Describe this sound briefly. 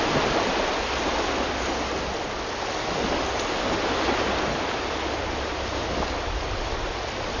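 Sea waves washing onto a tropical beach.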